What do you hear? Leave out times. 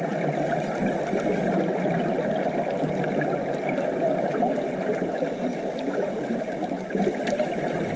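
Steady underwater reef ambience picked up by a GoPro in its waterproof housing: a constant hiss-like wash with faint scattered clicks.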